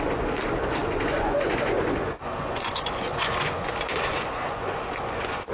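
Tissue paper crinkling in a quick cluster of small crackles as a wrapped sweet is handled, over a faint, steady rumble of a moving train carriage.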